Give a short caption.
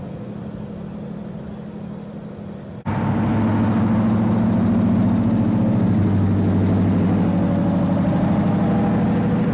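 Engine and exhaust of a camouflaged next-generation Ford F-150 Raptor prototype pulling away under throttle, a deep running note whose pitch climbs and falls as it accelerates.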